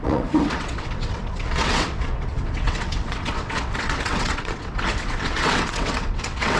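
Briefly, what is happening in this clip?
Clear plastic bag crinkling and rustling as it is handled and opened to get at the kit's hardware.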